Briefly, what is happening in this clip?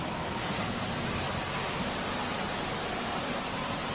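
Steady rush of water pouring and splashing in a children's splash-play pool.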